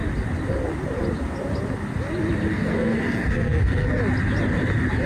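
Pigeons or doves cooing, soft arched coos in a quick, overlapping run over a steady low rumble.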